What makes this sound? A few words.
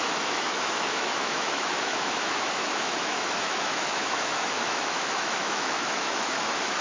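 waterfall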